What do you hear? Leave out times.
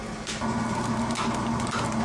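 Kitchen prep clatter: irregular knocks and clinks of utensils and containers being handled.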